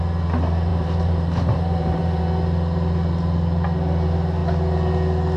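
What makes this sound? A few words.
construction machinery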